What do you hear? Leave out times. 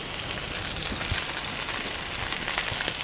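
A thick New York strip steak sizzling in a smoking-hot Lodge cast iron pan: a steady hiss with faint scattered crackles.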